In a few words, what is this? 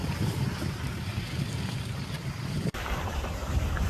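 wind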